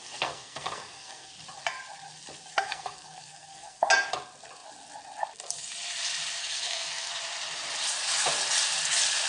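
Wooden spatula scraping and knocking against an enamel pot as butter and flour are stirred into a roux over a faint sizzle, with the loudest knock about three and a half seconds in. About five and a half seconds in, milk is poured into the hot roux and the sizzle rises to a steady hiss while the stirring goes on.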